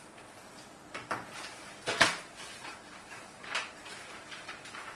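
Room noise at a meeting table: a few scattered knocks and clicks of things being handled, the loudest about two seconds in, over a quiet room background.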